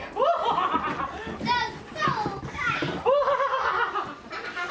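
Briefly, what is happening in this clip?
People laughing and letting out high, excited vocal sounds that slide up and down in pitch.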